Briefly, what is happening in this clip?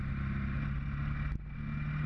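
Ducati motorcycle engine at high revs under hard riding, with wind rushing past the bike.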